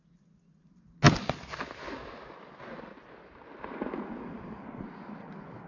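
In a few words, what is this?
rifle shot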